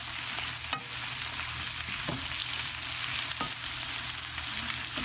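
Eggplant chunks, carrot and minced meat sizzling in a non-stick frying pan as a wooden spatula stirs and turns them, with a few light knocks of the spatula against the pan. A steady low hum runs underneath.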